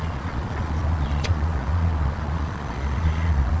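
Steady low rumble of road traffic from nearby streets, swelling a little in the middle.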